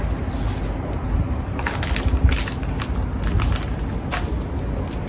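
A spoon clicking and scraping in a small jar as paste is spooned out: a scattered series of short, light clicks over a steady low background rumble.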